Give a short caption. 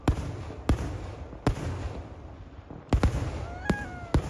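Fireworks barrage.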